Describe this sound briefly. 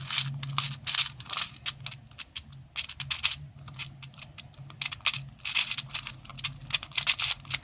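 Plastic pieces of a hand-held intersecting-circles twisty puzzle clicking and rattling rapidly in their clear acrylic track as the two rings are turned, scrambling it, with a few short pauses.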